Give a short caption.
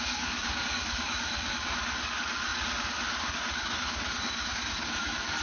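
Large vertical band saw running steadily and cutting mahogany boards.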